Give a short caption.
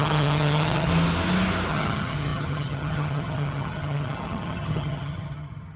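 Semi truck's diesel engine pulling away and accelerating, its pitch climbing and dropping back several times as it works up through the gears.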